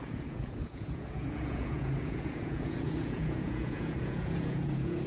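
Street traffic: car engines running close by, one engine's steady hum growing louder from about one and a half seconds in.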